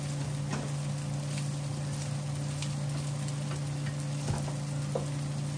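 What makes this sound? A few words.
frying food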